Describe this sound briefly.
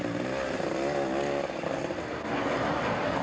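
Motocross sidecar outfits' engines revving hard on the track, pitch rising and falling as they accelerate, shift and back off, with more than one machine heard at once.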